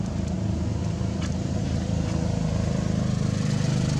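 A small engine running steadily with an even, fast pulsing, growing louder about three seconds in.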